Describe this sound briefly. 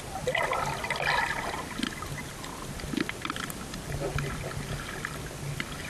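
Muffled underwater sound of moving water, with scattered short clicks, knocks and bubbling bursts over a low, steady hum.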